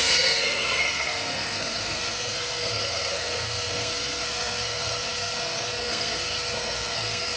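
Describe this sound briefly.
An MTE BF 3200 bed milling machine running.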